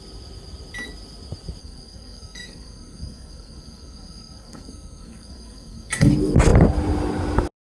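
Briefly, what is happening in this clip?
Microwave oven door shut with a knock.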